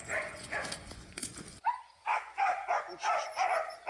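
Russian Laika hunting dogs yipping and whining, first faintly over rustling, then, after a break near the middle, a quick run of short, high yelping barks, about three a second.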